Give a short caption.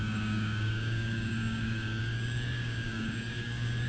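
Electric motor and propeller of a Slowstick model plane whining steadily as it flies, heard through the onboard FPV microphone, the pitch rising and falling gently with throttle.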